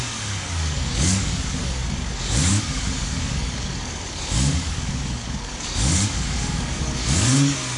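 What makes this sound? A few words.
car engine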